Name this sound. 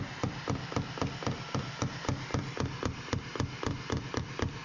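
dent repair tools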